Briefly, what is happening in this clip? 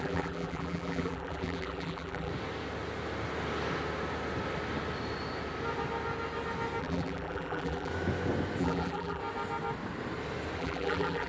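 City road traffic heard from a moving motorcycle: a steady low engine drone and rushing noise, cut by vehicle horns.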